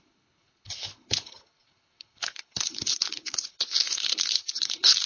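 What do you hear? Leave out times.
Plastic foil wrapper of an Upper Deck hockey card pack being crinkled and torn open. A few soft rustles come first.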